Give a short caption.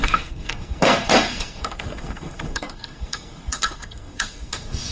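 Ratchet wrench clicking in quick runs on a motorcycle's rear axle during drive chain adjustment, with metal tools clinking.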